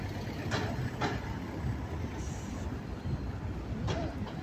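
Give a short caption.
City street traffic, with a red double-decker bus pulling away close by and other vehicles passing.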